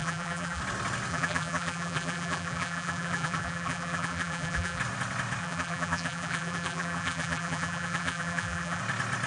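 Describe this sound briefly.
Small two-stroke paramotor engine idling steadily.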